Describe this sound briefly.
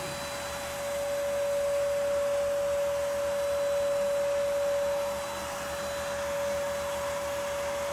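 Electric HVLP paint sprayer running steadily, spraying Plasti Dip.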